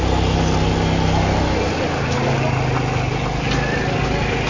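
A motor vehicle's engine running at a steady speed, an even low drone.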